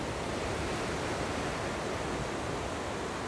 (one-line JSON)
{"title": "五結鄉季新村, Yilan County - Sound of the waves", "date": "2014-07-27 14:53:00", "description": "In the beach, Sound of the waves\nZoom H6 MS+ Rode NT4", "latitude": "24.69", "longitude": "121.84", "timezone": "Asia/Taipei"}